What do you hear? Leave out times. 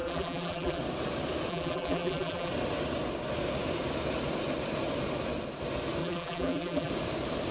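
Hot-air balloon's propane burner firing in one long, steady burn with a few brief dips, heating the envelope to make the balloon climb.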